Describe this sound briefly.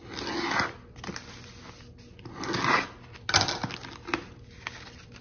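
Paper and packing material rustling and crinkling in irregular bursts as rolled paper prints, crumpled packing paper and a paper envelope are handled, with a few short handling knocks.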